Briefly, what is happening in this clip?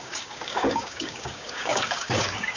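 Scattered knocks, clicks and rustling of gear being handled on a fibreglass boat, over a light wash of water.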